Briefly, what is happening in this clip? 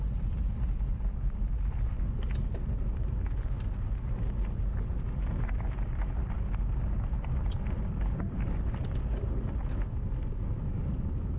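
Wind buffeting the microphone: a steady low rumble with no clear pitch, with scattered faint clicks and rattles.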